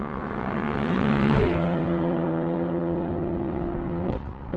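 Tuned Peugeot 308 GTi accelerating hard past the camera. Its engine note rises until the car passes, about one and a half seconds in, then drops in pitch as it pulls away. The sound breaks off briefly near the end for a gear change.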